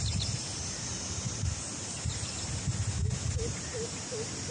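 Open-air ambience: a steady high insect buzz, a few short bird chirps, and a short call repeated about twice a second in the second half. Low thumps sound underneath, the loudest about three seconds in.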